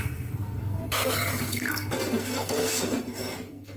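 Metal spoon stirring sugar and water in a stainless-steel saucepan, starting about half a second in, with rough scraping and small clinks against the pan.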